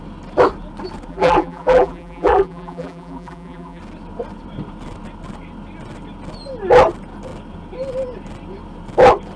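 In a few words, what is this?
dog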